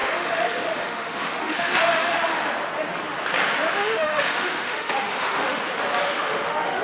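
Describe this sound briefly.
Ice hockey play echoing in a rink: sharp knocks of sticks and puck against the ice and boards, with indistinct shouting from players and onlookers.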